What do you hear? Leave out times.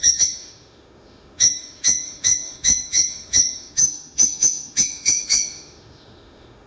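Lovebirds chattering in rapid runs of shrill chirps, broken by short pauses.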